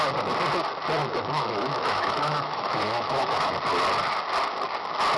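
Weak shortwave AM broadcast played through a receiver: a man talking in Spanish, muffled and hard to make out under steady hiss and static.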